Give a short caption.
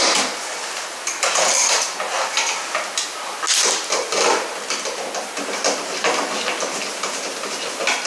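Scattered small metallic clicks and scrapes of hand tools, pliers and a screwdriver, working copper wire around a receptacle's terminal screws, about a dozen at irregular intervals.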